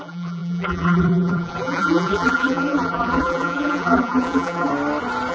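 Sports car engine accelerating hard, heard from inside the cabin: its pitch climbs steeply over the first two or three seconds, then holds high and steady.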